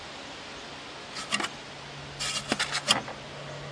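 Plastic squirrel-cage blower wheel of a window air conditioner being spun by hand, giving a few light clicks and rattles, to check that it turns freely on its newly replaced fan-motor bearings. A low steady hum starts about halfway through.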